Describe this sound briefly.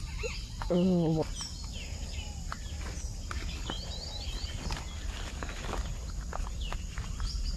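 Birds chirping steadily, with scattered footstep clicks.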